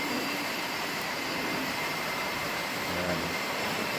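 Steady machine hiss with a few high, steady whines from a CNC machining centre running as it drills aluminium profiles behind its glass enclosure.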